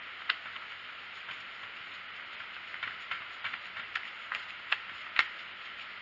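Light clicks and taps of hands handling the plastic air filter and top parts of a Stihl 290 chainsaw, scattered irregularly over a steady hiss. The sharpest click comes about five seconds in.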